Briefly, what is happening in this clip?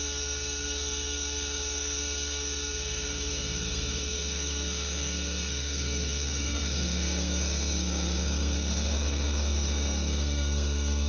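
5-axis CNC router's 12 kW water-cooled spindle cutting into a granite block under coolant water spray: a loud, steady machine hum with a high hiss of cutting and spraying water.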